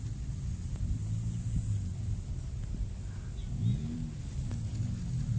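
A steady low rumble of outdoor background noise.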